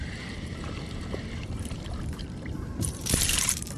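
A hooked largemouth bass splashing as it is hauled from the water to the kayak: a short burst of splashing about three seconds in, over a low rumble of wind on the microphone.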